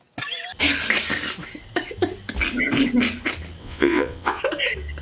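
Irregular bursts of a person's voice and coughing. Near the end comes a loud, steady, single-pitch beep of about half a second that cuts off suddenly, a censor bleep.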